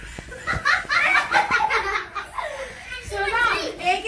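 A woman and girls laughing, with excited chatter, breaking out loudly about a second in after a quieter start with a few light clicks.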